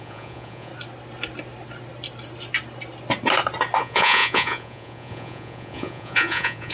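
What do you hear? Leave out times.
Metal tools clicking, clinking and scraping against the housing of a Nissan Juke electric power steering module as it is pried apart. Scattered single clicks.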